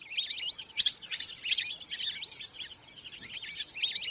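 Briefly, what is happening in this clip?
Wild duck calls.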